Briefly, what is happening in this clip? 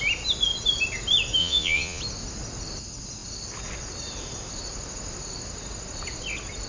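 A songbird singing in woodland.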